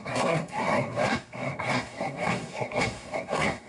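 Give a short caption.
Small block plane shaving the edge of a wooden bass neck blank in quick, repeated scraping strokes. The strokes stop briefly a few times.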